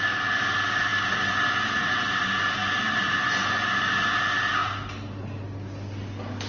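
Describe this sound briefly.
Café espresso machine's steam wand frothing milk.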